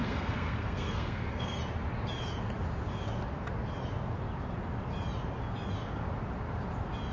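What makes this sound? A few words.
woodpecker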